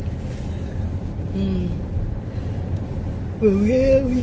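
Steady low road and engine rumble inside a moving car's cabin. A voice sounds briefly about two seconds in and again, longer, near the end.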